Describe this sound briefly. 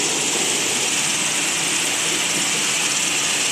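Steady machinery noise from a biodegradable plastic granule making (pelletizing) line: a broad hiss with a hum of several steady tones.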